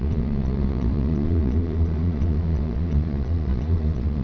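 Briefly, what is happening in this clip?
A car being driven: steady low rumble of engine and road noise.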